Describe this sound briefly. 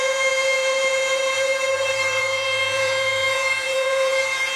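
ACA Screamer S-2 rotating electromechanical outdoor warning siren being tested on its steady Full Alert signal.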